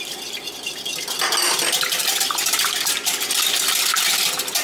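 Metal wire whisk beating egg, milk and oil in a glass bowl, the wires rapidly clicking and scraping against the glass. The clatter grows louder about one and a half seconds in and stops just before the end.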